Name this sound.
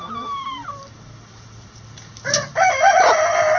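chicken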